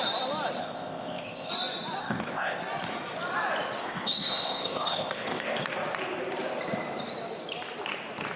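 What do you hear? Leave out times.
Indoor basketball game sounds echoing in a large hall: a ball bouncing on the hardwood court, brief high sneaker squeaks, and players' and spectators' voices.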